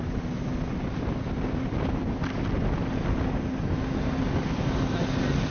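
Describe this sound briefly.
Wind rushing over the microphone of a camera carried on a moving bicycle, with street traffic and a steady low engine hum underneath, and a few stronger gusts.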